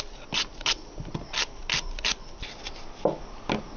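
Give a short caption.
Kitchen knife cutting raw vegetables held in the hand, raw papaya, red onion and green chilli, with many short sharp clicks as the blade snaps through.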